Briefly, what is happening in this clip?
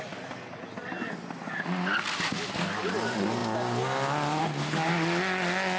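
Rally car engines at full throttle on a special stage, one car after another: each climbs in pitch through the revs and drops back sharply at every gear change.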